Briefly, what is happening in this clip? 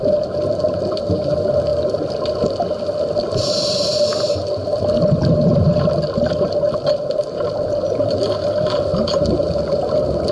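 A scuba diver breathing through a regulator, heard underwater.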